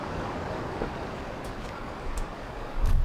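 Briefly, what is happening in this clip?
City road traffic noise from the street below: a steady wash of sound.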